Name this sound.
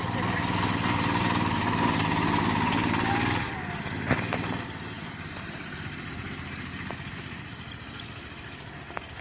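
go-kart engine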